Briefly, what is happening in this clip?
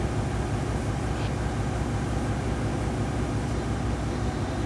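A steady, loud, low droning rumble with a hum in it, unbroken throughout.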